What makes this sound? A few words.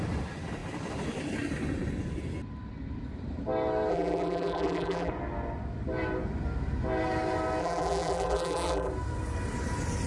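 freight train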